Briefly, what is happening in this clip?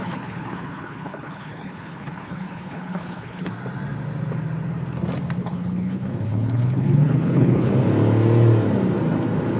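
BMW X5 3.0d's straight-six turbodiesel heard from inside the cabin, pulling under acceleration.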